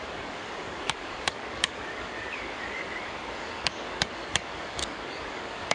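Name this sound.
knife on wood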